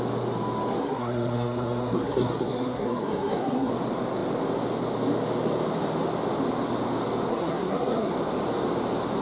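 Chiltern Railways Class 168 diesel multiple unit standing at the platform, its underfloor diesel engines idling with a steady low hum.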